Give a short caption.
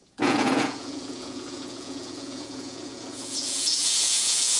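Belt-driven metal lathe starting suddenly and running steadily with a low hum.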